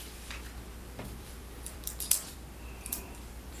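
Papers being handled at a meeting table: a few short crackles and clicks, the loudest a little past two seconds in, over a steady low electrical hum.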